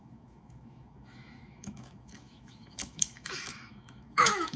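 Ramune soda bottle being opened by hand: light plastic clicks from the cap and opener, then, near the end, a loud sudden burst as the marble is pressed down into the neck to unseal the carbonated bottle.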